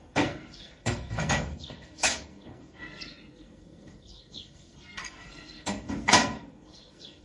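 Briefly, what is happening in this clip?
Small birds chirping on and off, with a few loud knocks and bursts of handling noise.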